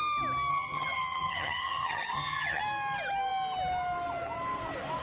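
Fire truck sirens wailing. One long siren tone slides slowly down in pitch while a second siren swoops down and back up over and over in quick whoops.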